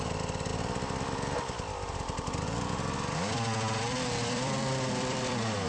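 Enduro dirt bike engine running with rapid firing pulses, then revving up about three seconds in, holding the higher revs for a couple of seconds and dropping back near the end.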